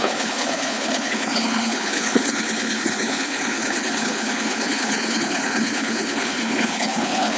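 Small tracked logging skidder's engine running steadily.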